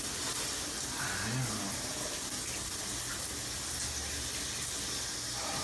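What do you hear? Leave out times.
Shower water spraying steadily, a running hiss of water falling in a shower stall.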